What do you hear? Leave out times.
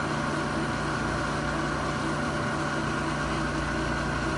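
Webb Champ vertical milling machine running, its head and spindle drive giving a steady hum with a few constant tones while the quill is fed down.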